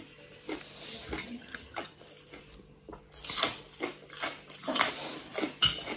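A person chewing and crunching pieces of crispy fried garlic, an irregular run of crunches that gets louder and denser from about halfway, with a sharp click near the end.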